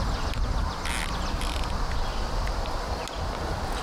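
Two sharp clicks a few seconds apart and light rustling as a bolt-action rifle is handled on a shooting bench after its scope's windage turret is dialled, over a low steady rumble.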